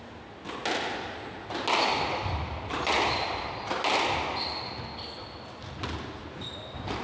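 Squash rally: about six sharp smacks of the ball off racket and walls, roughly one a second with a short gap after the middle, each ringing in the enclosed court. Short shoe squeaks on the wooden floor come in between the later shots.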